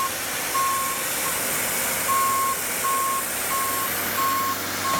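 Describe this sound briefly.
Diesel skid steer and excavator running.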